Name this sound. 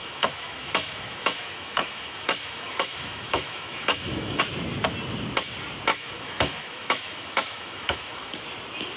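clicks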